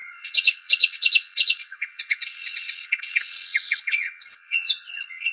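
Birds chirping and whistling in a quick run of short calls, with a couple of buzzy rasps in the middle, cutting off abruptly near the end.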